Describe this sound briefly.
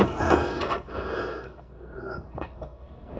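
Hands and a Phillips screwdriver working inside a steel PC case to free a hard drive: scattered clicks and knocks of metal parts.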